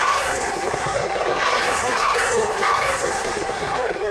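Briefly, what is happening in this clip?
CART Champ Car race cars with turbocharged V8 engines passing at speed one after another, each high engine note dropping in pitch as it goes by, over a steady engine drone.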